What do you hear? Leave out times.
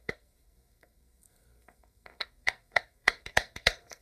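Light taps of a brass-headed hammer on the cast-iron vise part set up on the milling machine, nudging it square to a line.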